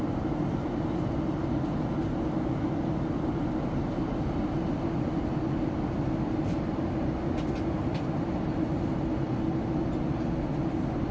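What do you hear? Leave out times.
Steady passenger-cabin noise of a Boeing 737-800 in flight: the even rush of airflow and the drone of its CFM56-7 turbofans, with a continuous low hum.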